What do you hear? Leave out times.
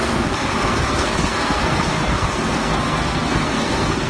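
Engine of an armoured military vehicle driving across a grass field, heard from on top of the hull: a steady loud drone over a broad rumble of running gear.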